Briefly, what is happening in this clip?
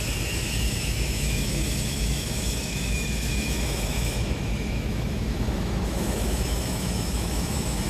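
Steady loud workshop noise from a steel fabrication shop.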